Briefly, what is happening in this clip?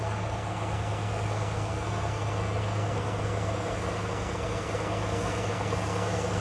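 John Deere farm tractor engine under heavy, steady load as it drags a weight-transfer sled, holding constant revs.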